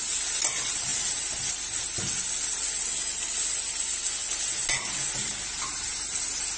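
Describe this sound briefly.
Meat and tomato-pepper sauce sizzling as they fry in a pot, with a spatula scraping and knocking against the pot while the meat is added and stirred.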